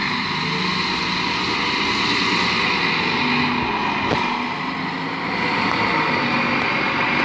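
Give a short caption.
Mercedes-Benz O500LE city bus pulling away, its engine note rising and dropping several times as it accelerates off.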